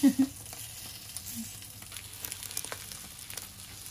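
Food sizzling in a hot frying pan, a steady hiss with a few faint clicks as it is turned.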